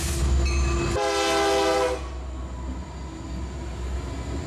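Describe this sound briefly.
Diesel freight locomotives approach and pass with a heavy engine rumble, sounding the horn.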